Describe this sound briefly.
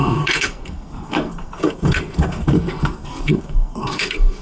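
Irregular metallic clinks and clicks of an 18 mm spanner working the already-loosened front axle bolts of an electric scooter, as the spanner and bolts are handled and set down.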